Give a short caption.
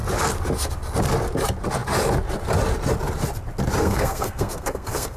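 Cardboard glove box liner scraping and rubbing against the steel dash opening as it is worked out by hand with a plastic pry tool, with irregular light knocks and rustles.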